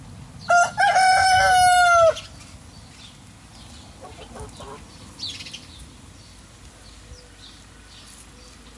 Soundscapes > Nature
Corfu - Cockrel in the Morning, Pigeons, Nature
Field-recording made in Corfu on an iPhone SE in the summer of 2025.